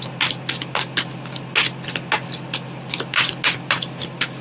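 Tarot cards being shuffled by hand: a run of sharp, irregular clicks and slaps, about three or four a second.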